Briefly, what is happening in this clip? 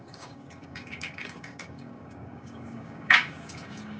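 Breakfast eating at a table: soft squishy spoon and mouth noises from eating oatmeal.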